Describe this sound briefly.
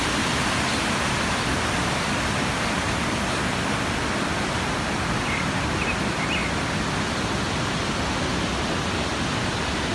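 Water pouring over the steps of a concrete dam spillway: a steady rushing hiss.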